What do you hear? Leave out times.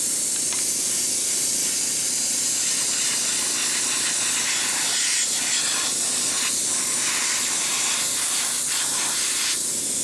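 Airbrush spraying Vallejo Surface Primer onto a plastic model.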